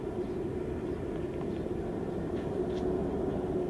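An engine running steadily: a low, even drone with a constant hum.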